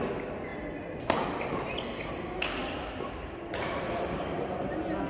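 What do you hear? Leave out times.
Badminton rally in a large, echoing sports hall.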